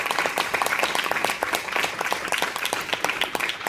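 Audience applauding, with one pair of hands clapping close to the microphone, whose sharp claps stand out above the rest.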